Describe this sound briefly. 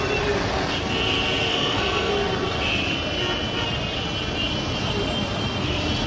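Street traffic: a steady rumble of passing vehicles.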